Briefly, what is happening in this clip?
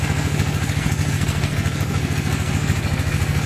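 Log band sawmill running steadily and sawing through a teak log: a constant low machine drone under the hiss of the blade in the wood.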